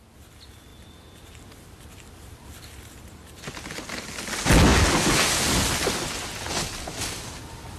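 A tree coming down. Cracking builds, then a heavy crash comes a little past halfway through, followed by a few sharp snaps as branches settle.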